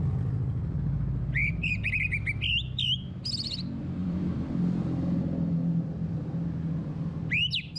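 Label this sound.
thrush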